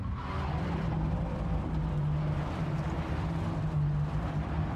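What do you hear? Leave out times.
Ford Fiesta ST's 1.5-litre three-cylinder turbo engine held at high revs as the car drifts in tight circles, with its tyres skidding on a loose, dusty surface. The engine note rises and dips slightly as the throttle is worked.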